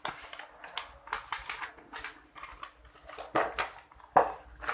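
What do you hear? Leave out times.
Sheets of thick absorbent paper being folded and handled, rustling and crinkling in irregular bursts.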